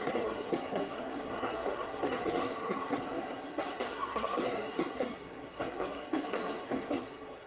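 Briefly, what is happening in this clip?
JR West 221 series six-car electric train passing: wheels clatter over the rail joints in a run of sharp clicks.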